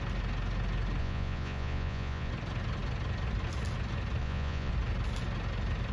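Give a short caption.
Electric arc welding crackling and hissing on a truck's broken mudflap bracket, over the truck's diesel engine idling.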